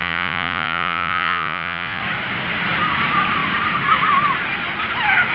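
Vekoma SLC steel inverted roller coaster train running along its track overhead, a steady rushing roar that swells sharply louder near the end as the train passes close.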